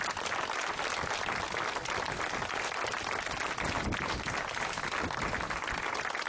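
A crowd applauding, a dense and steady patter of many hands clapping.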